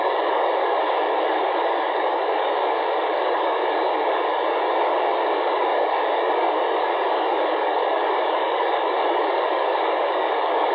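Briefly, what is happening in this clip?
FM radio receiver hissing steadily with its squelch open, tuned to the SO-50 amateur satellite's downlink, with no voice coming through.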